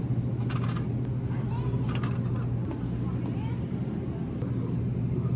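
Steady low hum of supermarket refrigerated display cases, with a couple of short sharp clicks and rattles as items go into a wire shopping basket.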